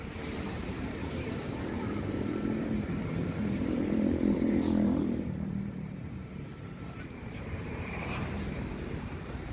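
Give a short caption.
110-volt electric winch hoist on a drum loader running under load, lifting a 55-gallon drum filled with scrap metal.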